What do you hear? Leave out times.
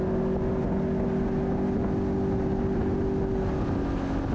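Bass boat's outboard motor throttling up, holding a steady high pitch at speed.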